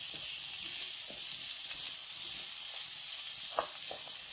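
Fresh tomato wedges, onions and spices sizzling in hot oil in a non-stick frying pan, a steady hiss, with a single sharp knock about four seconds in.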